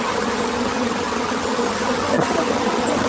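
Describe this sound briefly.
Steady, dense buzzing drone of a large honeybee swarm (Apis mellifera) flying around and crowding into a wooden hive box as the swarm moves in. A few short sharp ticks stand out now and then.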